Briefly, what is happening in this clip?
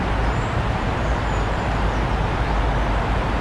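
Shallow river water running steadily over stones, an even rushing.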